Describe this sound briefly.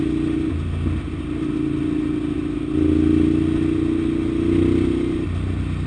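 Ducati Monster 795's air-cooled L-twin engine running at cruising speed, its note swelling briefly a few times as the throttle opens.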